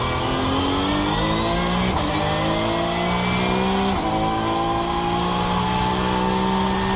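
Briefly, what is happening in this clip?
Porsche 911 GT3 Cup race car's flat-six engine heard from inside the cockpit at speed, climbing through the gears in several rising steps.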